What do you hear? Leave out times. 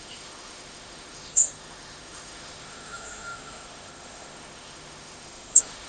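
Birdsong ambience over a steady hiss.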